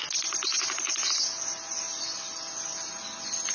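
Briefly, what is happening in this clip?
Runs of rapid, light knocks of wood on wood as wooden blocks are tapped into place, coming in several bursts, over a steady high chirring of insects.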